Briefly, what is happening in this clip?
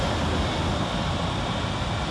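Class 150 Sprinter diesel multiple unit pulling away from the platform: the underfloor Cummins diesel engines run under power with a deep drone over wheel and rail noise.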